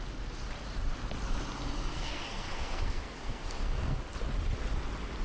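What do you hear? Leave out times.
Wind buffeting the microphone in uneven low gusts, over the wash of small waves in shallow, choppy bay water.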